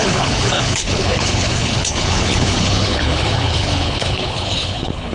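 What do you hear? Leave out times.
Butcher's cleaver chopping goat meat on a wooden log block: a series of sharp, irregularly spaced knocks. A steady low rumble runs underneath.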